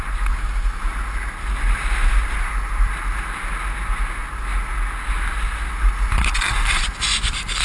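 Skis hissing steadily over packed, groomed snow, with wind rumbling on the helmet camera's microphone. Near the end come loud knocks and rubbing as a hand handles the camera, the loudest about six and a half seconds in.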